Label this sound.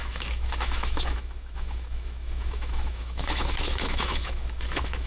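paper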